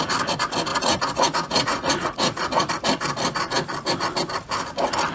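A one-ounce silver coin scraping the coating off a paper scratch-off lottery ticket on a wooden tabletop, in rapid, even back-and-forth strokes that stop shortly before the end.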